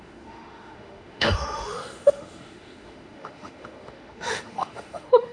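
A person laughing in quick, short bursts, starting about four and a half seconds in. A short loud burst of sound comes earlier, about a second in.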